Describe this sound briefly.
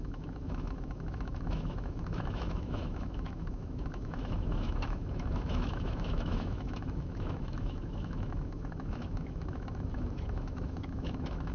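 Vehicle driving on a dirt and gravel road, heard from inside the cab: a steady low rumble of engine and tyres with scattered small knocks and rattles.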